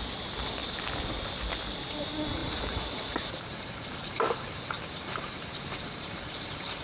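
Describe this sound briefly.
A blade chopping into the wood of a charred pine trunk.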